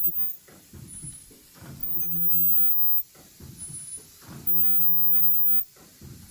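Ultrasonic welder on an automatic folding-mask machine, firing in bursts of just over a second: a steady hum with a high whine on top. One burst cuts off just after the start, and two more come about two and a half seconds apart, with light machine clatter between.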